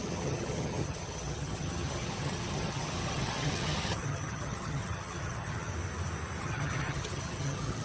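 Steady hissing noise with no clear event in it; its higher part falls away about four seconds in.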